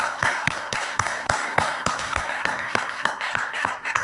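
One person clapping his hands at an even pace, about three to four sharp claps a second, over softer applause from a roomful of people.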